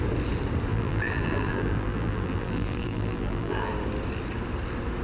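Spinning reel ticking in three short bursts as the angler plays a hooked fish, over a steady low rumble.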